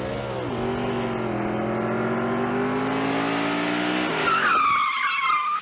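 A car engine accelerating, its pitch climbing steadily for about four seconds, then a tyre screech lasting about a second and a half as the engine drops away.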